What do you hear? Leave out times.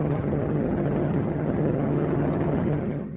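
Rocket launch.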